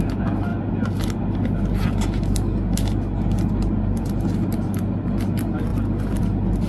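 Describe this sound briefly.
Clear plastic photocard sleeves crinkling and clicking as cards are handled, a sleeve peeled open and cards slid in, in many short sharp ticks. Under it runs a steady low background hum.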